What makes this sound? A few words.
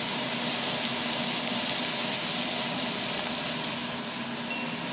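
sizzling food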